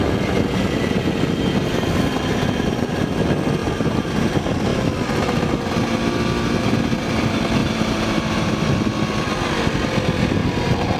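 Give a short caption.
1980 Puch Maxi moped's small two-stroke single-cylinder engine running under way.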